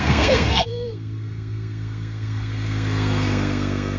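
A passing road vehicle's engine hum that holds steady and slowly grows louder as it approaches, after a loud rushing noise that cuts off abruptly about a second in. A baby gives a short babbling sound near the start.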